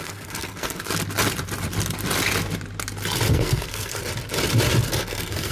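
Plastic bag crinkling as Brussels sprouts are handled and tipped out of it. From about halfway through come a few dull thuds as the sprouts drop into a plastic colander.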